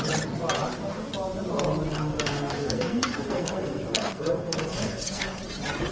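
Scallops and vegetables sizzling on a steel teppanyaki griddle while a metal spatula scrapes and taps against the plate, giving a steady hiss broken by irregular sharp clicks.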